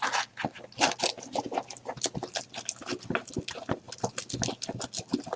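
Diamond Art Club diamond painting canvas being rolled by hand against its curl to make it lie flat: a continuous run of small, irregular crackles and crinkles.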